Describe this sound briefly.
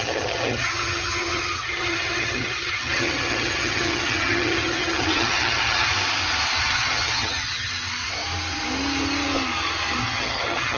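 Small electric motors of Huina radio-controlled toy excavators whining as they dig and load soil, repeatedly starting, stopping and sliding up and down in pitch as the boom, arm and bucket move, over a steady low hum.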